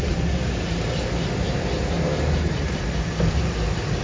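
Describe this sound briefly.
Car engine and tyre noise heard from inside the cabin while driving.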